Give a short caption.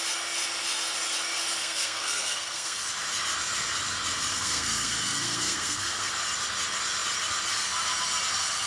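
Electric angle grinder with a thin cut-off disc cutting into the steel teeth of a large ring gear.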